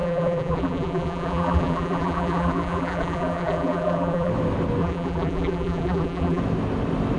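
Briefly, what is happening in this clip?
John Deere 6230 tractor's turbocharged diesel engine running steadily under way, heard from inside the cab. Several times a turbo whistle slides down in pitch as it spools down.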